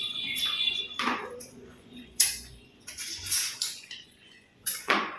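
Close-up eating sounds of two people eating katla fish head and rice with their fingers: a handful of short, irregular wet mouth noises (smacks and sucks) as they chew.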